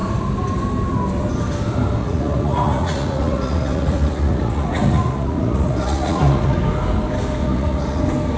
Kaunas, Lithuania, Marina Abramović’s exhibition
A walk in the first hall of Marina Abramović’s exhibition "Memory of Being".
26 July 2022, ~11:00